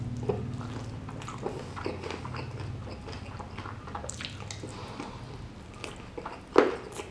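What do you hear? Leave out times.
Close-miked eating of ayam geprek, fried chicken smashed with chili sambal, with rice: bites and chewing with many irregular sharp crunches and crackles.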